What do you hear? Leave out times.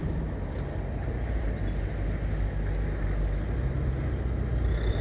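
Caterpillar diesel of a Peterbilt 359 big rig running steadily at rest.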